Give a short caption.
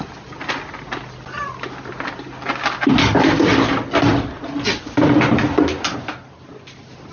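Goats eating crackers from a bowl with faint crunching and clicks.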